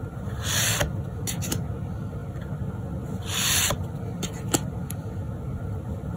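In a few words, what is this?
playing cards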